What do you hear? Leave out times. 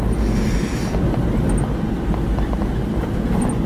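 A car driving slowly, heard from inside the cabin: a steady low rumble of engine and tyre noise.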